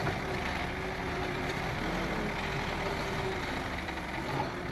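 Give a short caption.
Case 770EX backhoe loader's turbocharged 3.9-litre FPT diesel engine working under hydraulic load, its pitch rising and falling as the loader bucket lifts and pushes a boulder.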